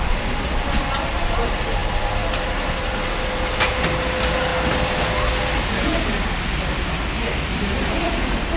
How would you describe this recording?
Gas station. Recorded with Zoom H4n